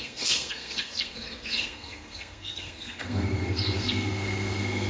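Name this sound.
chicken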